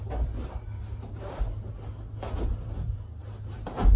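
Feet shuffling and thudding on a floor during kickboxing sparring, with scuffing between the steps. A heavier thud comes near the end as a high kick is thrown.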